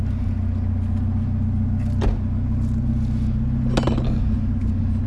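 Pickup truck engine idling steadily close by, with two sharp knocks, about two and three and a half seconds in, from scrap items being handled.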